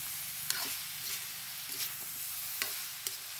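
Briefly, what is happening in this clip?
Minced pork and eggplant sizzling as they are stir-fried in a metal wok. A spatula scrapes and clicks against the pan.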